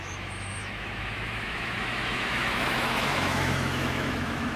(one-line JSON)
{"title": "via S. Maria, Parabiago, traffico in via S. Maria", "date": "2007-09-15 16:16:00", "description": "traffico in via S. Maria (settembre 2007)", "latitude": "45.56", "longitude": "8.95", "altitude": "182", "timezone": "Europe/Rome"}